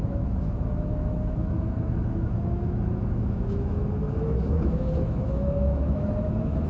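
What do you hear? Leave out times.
City bus engine and drivetrain running, heard from inside the cabin.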